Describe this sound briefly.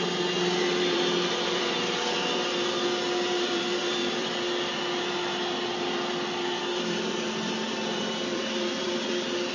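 iRobot Roomba J7+ robot vacuum running.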